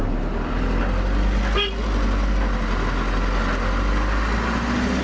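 Motor vehicle engine running with a steady low rumble, and a brief pitched toot about two seconds in.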